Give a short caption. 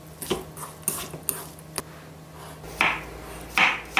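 Chopsticks tossing shredded cabbage in a stainless steel bowl, clicking against the metal in quick irregular runs.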